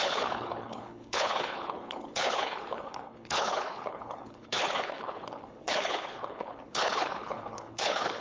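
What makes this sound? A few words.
pistol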